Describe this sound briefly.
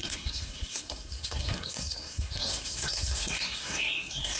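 Birds chirping.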